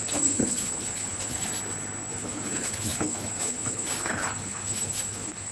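Soft paper rustles and small handling clicks at a desk microphone, over a steady low electrical hum and a thin high whine.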